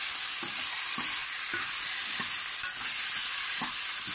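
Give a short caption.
Potato cubes frying in a kadhai of onion-tomato masala, a steady sizzling hiss.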